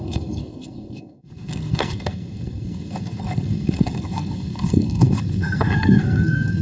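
Vegetable peeler scraping skin off a potato in quick strokes, then a knife cutting into a bell pepper and knocking on a wooden cutting board. Near the end a rooster crows once, one long held call.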